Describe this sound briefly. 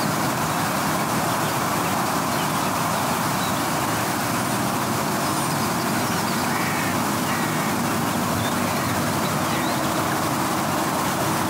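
Outdoor nature ambience: a steady, even rush of noise with faint, scattered bird calls.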